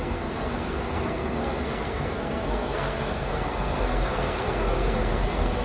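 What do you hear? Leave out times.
Basement heating boiler running.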